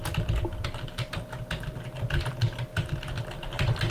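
Computer keyboard being typed on: a quick, uneven run of keystrokes.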